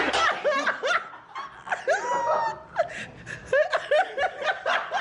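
People laughing hard in short, repeated bursts of pitched laughter.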